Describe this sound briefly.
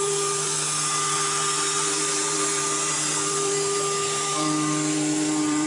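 High-speed spindle of a 5-axis CNC machining center cutting a thick aluminium profile: a steady whine of several tones over a hiss of cutting.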